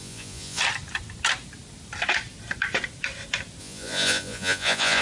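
Irregular sharp clicks and clacks of a distributor cap and housing being worked into place by hand on a small-block Chevy V8, sparse at first and coming thicker and faster in the second half.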